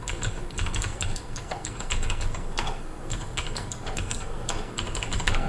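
Typing on a computer keyboard: a run of quick, irregular keystrokes that begins a moment in.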